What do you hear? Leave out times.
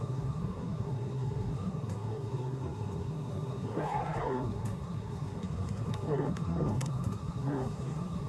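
Airbus A320 cabin drone on the ground: a steady low hum with a faint steady whine from the engines at idle.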